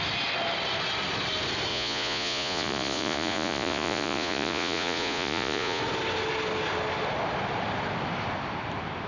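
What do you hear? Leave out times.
Boeing 777-300's twin jet engines whining and rumbling as the airliner passes low overhead on landing approach.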